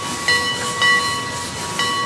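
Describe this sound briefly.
Heisler geared steam locomotive No. 6 pulling away under steam: a fast run of exhaust chuffs over loud hissing from its open cylinder cocks, with a steady whistle-like tone underneath.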